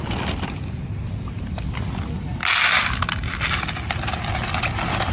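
Dry dog food poured with a short rattling rush into a plastic bowl about two and a half seconds in, followed by dogs eating from it with small crunching clicks.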